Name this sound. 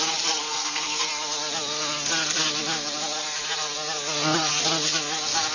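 insect swarm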